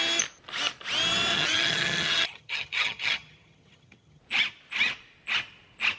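Cordless drill-driver countersinking and driving screws into a plywood furniture top. It gives a short run and then a longer run of motor whine that rises as it spins up and holds steady, then a string of short trigger bursts as the screws are driven home.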